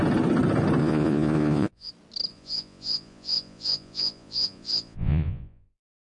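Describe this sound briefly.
A miniature motorised toy tractor runs steadily with a low hum while towing its tanker.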